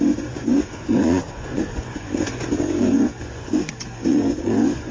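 A 2019 KTM 300 XC-W TPI's single-cylinder two-stroke engine revving in quick on-off throttle bursts, two or three a second, its pitch rising in each burst.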